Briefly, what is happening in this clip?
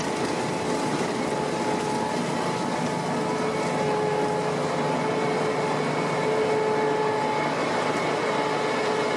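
Ploeger AR-4BX self-propelled potato harvester running while lifting potatoes: a steady mechanical din of its engine and conveyor webs, with a few faint steady whining tones.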